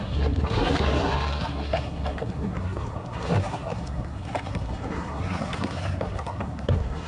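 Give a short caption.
Water splashing and sloshing beside a paddleboard as a tarpon is held in the water for revival, under a steady low rumble of wind on the microphone.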